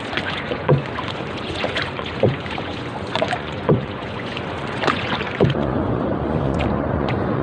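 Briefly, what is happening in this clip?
Wooden paddle stroking a small outrigger canoe through the water.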